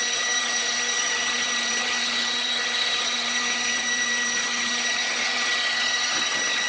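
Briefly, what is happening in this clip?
SeatZac self-inflating chair's built-in electric air compressor running steadily, blowing air into the nylon chair as it inflates: a steady high whine over a rush of air.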